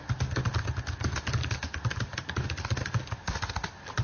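Typing on a computer keyboard: a quick, uneven run of key clicks, about six a second.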